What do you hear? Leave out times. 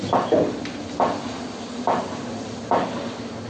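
Steady scraping.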